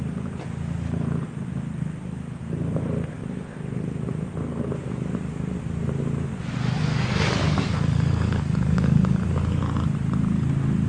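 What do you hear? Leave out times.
White mother cat purring steadily up close, her newborn kitten beside her.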